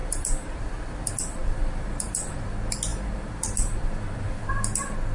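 Computer mouse button clicking six times, about once a second, each a sharp press-and-release double tick, faint against a low steady hum.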